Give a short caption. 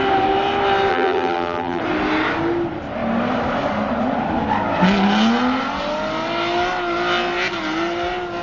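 Drift cars sliding around a track, their engines revving hard with the pitch rising and falling over and over as the drivers work the throttle, with tyres screeching through the slides. At times two engines are heard at once, running in tandem.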